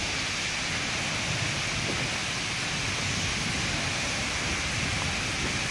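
Steady hiss of falling water: rain and a waterfall running down a rock face.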